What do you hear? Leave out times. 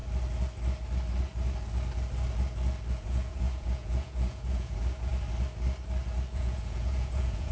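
2006 Chevrolet Corvette's 6.0-litre LS2 V8 idling with an uneven, pulsing beat from its large camshaft. Cylinder 1 misfires over and over, far more than the other cylinders.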